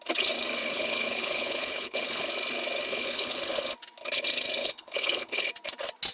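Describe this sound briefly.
Metal shop work.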